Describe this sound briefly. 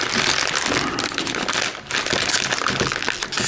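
Thin clear plastic bag holding plastic model-kit parts crinkling irregularly as it is handled and the tape closing it is cut with a pocket knife.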